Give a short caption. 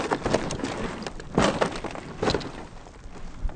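Irregular cracking and rustling at the smoking wreck of a crashed foam RC airliner, with several louder bursts of noise.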